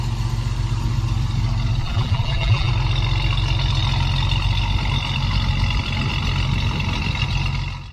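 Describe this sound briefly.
1970 Ford Mustang's V8 engine idling steadily, heard through its exhaust with a deep, rough pulse.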